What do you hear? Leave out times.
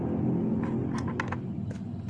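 Steady low engine-like rumble.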